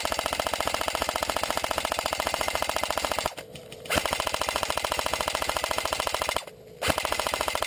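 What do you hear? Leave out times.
AK-74S airsoft electric gun firing full-auto in three bursts.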